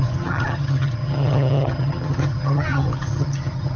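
A steady low hum, with a few short wordless voice sounds that slide up and down in pitch and a faint click.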